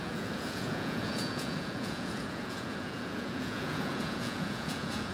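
Freight train of covered goods wagons rolling past on a station track under an arched train-shed roof: a steady rolling noise of steel wheels on rail, with occasional faint clicks.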